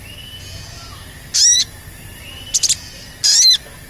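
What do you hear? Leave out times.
Male olive-backed sunbird (sogon) calling: loud, sharp, high "cuit cuit" chirps at irregular intervals.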